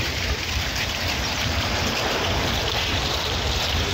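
Water from a small pond fountain splashing and trickling steadily, with a low steady rumble underneath.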